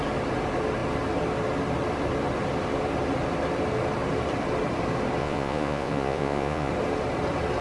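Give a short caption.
Steady low hiss of room background noise with a faint, even hum, unchanging throughout.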